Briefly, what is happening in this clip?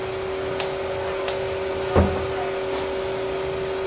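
Scissors snipping chicken intestine into small pieces over a wire strainer: a few sharp snips spread out, the loudest.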